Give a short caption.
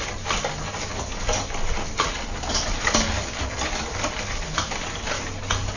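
Large metal spoon stirring a liquid marinade in a stainless steel bowl, scraping and clinking irregularly against the bowl as the sauces and sugar are mixed together.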